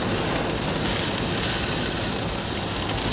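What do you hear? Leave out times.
Chicken thighs sizzling faintly and steadily on a charcoal grill's grate over hot coals.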